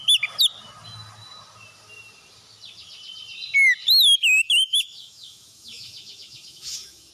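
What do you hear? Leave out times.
Male oriental magpie-robin singing.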